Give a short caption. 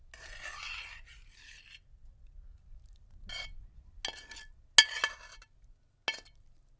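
A cooking utensil scraping and clinking against cookware. The clinks are irregular and each rings at the same few pitches.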